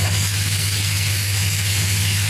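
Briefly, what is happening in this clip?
Goat and chicken pieces sizzling steadily as they fry in oil in a double-sided grill pan, with a steady low hum underneath.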